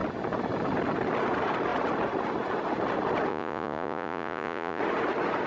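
Pier train running along its rails, a steady rushing noise mixed with wind buffeting the microphone.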